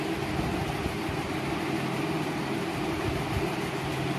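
Steady hum and hiss of a room cooling appliance's fan running, unchanging throughout.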